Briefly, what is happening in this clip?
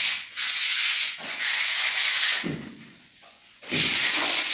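Sandpaper rubbed by hand over dried wall putty on a ceiling, in fast back-and-forth strokes.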